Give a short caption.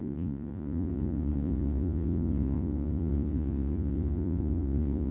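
Ford Transit minibus on the move, heard from inside the passenger cabin.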